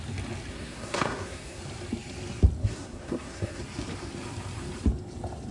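Kitchen faucet running, its stream splashing over a head of hair and into a stainless steel sink, with a few short knocks. The flow drops away near the end.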